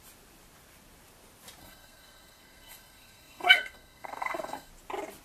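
Bulldog puppies yapping. There is a sharp, high yelp about two-thirds of the way in, then a longer, rougher bark and a short third bark near the end.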